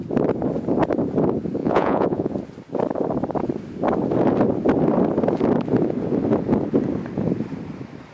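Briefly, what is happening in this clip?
Wind buffeting the microphone in uneven gusts.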